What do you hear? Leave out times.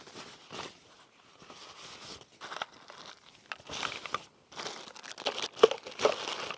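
Rustling and crinkling of plastic bags and a nylon stuff sack being handled while gear is sorted, with a few light clicks and knocks.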